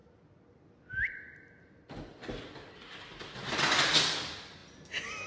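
Front door being opened from outside by a dog: a short high squeak that rises and holds about half a second in, then a click about one and a half seconds in and a swelling rush of noise as the door works open, fading near the end with another brief squeak.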